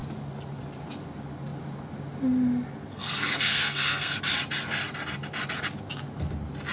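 Rubbing and scratching on a shikishi art board. It starts about halfway through, runs for about three seconds and is followed by a few lighter scratches.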